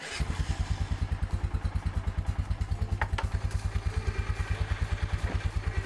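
1998 Honda Foreman 450's single-cylinder four-stroke engine idling steadily, a quick even beat of about eleven pulses a second. A light click comes about two and a half seconds in.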